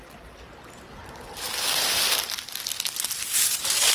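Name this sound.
footsteps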